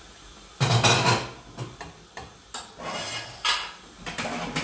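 A spoon stirring soup in a stainless steel pot, knocking and scraping against the pot in irregular clatters that start about a second in.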